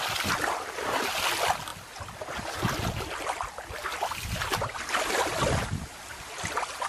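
Wind buffeting the microphone: an uneven rushing noise with irregular low thumps, mixed with the noise of someone moving through shallow water and wet grass.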